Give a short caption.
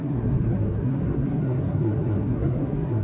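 Steady cabin noise of an Airbus A330-300 airliner in flight, a constant rush with a faint even hum.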